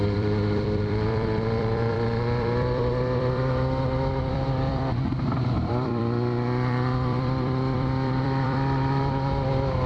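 Yamaha XJ6's inline-four engine running under way through a de-baffled, open exhaust, heard from the rider's position with wind noise. The engine note climbs slowly, breaks off briefly about five seconds in, then picks up again at a slightly lower pitch and climbs as the bike pulls on.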